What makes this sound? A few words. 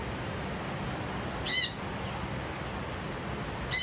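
parakeet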